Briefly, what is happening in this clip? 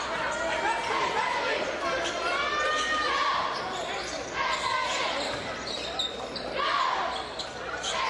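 Live sound of a basketball game in a gymnasium: a basketball being dribbled on the hardwood, with players' and spectators' voices carrying and echoing around the hall.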